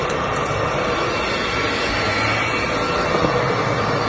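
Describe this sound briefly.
INSE V120 cordless stick vacuum running steadily with a constant whine, its motorised floor head being pushed back and forth over carpet.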